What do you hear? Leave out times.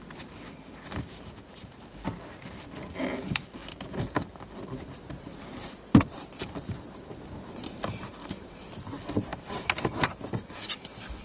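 Hands working a car seat's fabric cover and its plastic edge strip.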